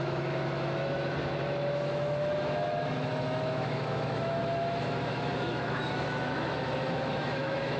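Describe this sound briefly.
Diesel railcar running under power and gathering speed, heard from inside the passenger cabin. A steady engine drone underlies a whine that climbs slowly in pitch several times over.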